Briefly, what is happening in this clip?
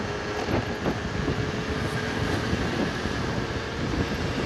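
Bentley Continental GT V8 driving along a street.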